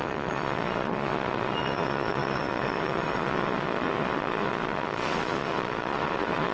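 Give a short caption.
Steady cabin noise inside a KiHa 200 diesel railcar as it draws to a stop and stands with its engine running.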